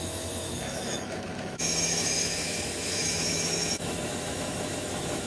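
A drill press spinning a wire wheel brush that is scrubbing rust off a steel axe head: a steady motor hum under a harsh scratching hiss. The sound changes abruptly twice, about two and four seconds in.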